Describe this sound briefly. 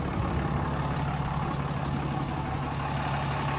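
Pickup truck engine idling steadily.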